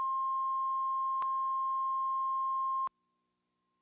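Videotape line-up tone under a programme slate: a single steady beep-like pitch lasting about three seconds, starting and stopping abruptly, with one faint click near the middle.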